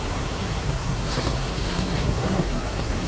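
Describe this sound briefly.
Steady low rumble and hiss of background noise inside a parked car, with a few faint mouth and chewing sounds from eating a grilled chicken sandwich.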